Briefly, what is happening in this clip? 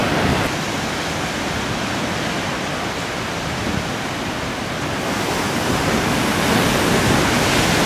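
Sea surf surging and breaking against rocky cliffs.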